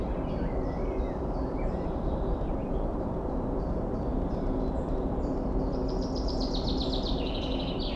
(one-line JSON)
{"title": "opencast Hambach, Niederzier, Germany - ambience, birds and hum", "date": "2013-07-02 20:05:00", "description": "at the southern edge of opencast (Tagebau) Hambach, near village Niederzier, ambience at a former road, which now stops at a stripe of dense vegetation. hum of distant machinery.\n(Sony PCM D50)", "latitude": "50.89", "longitude": "6.47", "altitude": "118", "timezone": "Europe/Berlin"}